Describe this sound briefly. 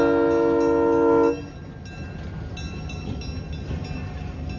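Train horn sounding a chord of several tones in a long, a short and a long blast, finishing the long-long-short-long grade-crossing signal, over the steady low rumble of the train.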